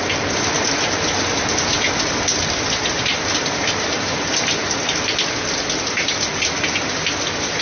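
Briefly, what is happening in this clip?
Steady rain falling in a thunderstorm.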